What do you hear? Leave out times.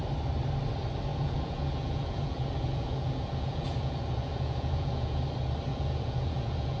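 2007 New Flyer D40LFR transit bus heard from inside the cabin, its Cummins ISL diesel engine running with a steady deep drone in slow traffic.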